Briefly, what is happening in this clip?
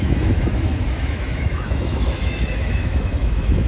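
Double-stack intermodal freight train rolling past close by, steel wheels rumbling on the rails with a faint high wheel squeal running through it.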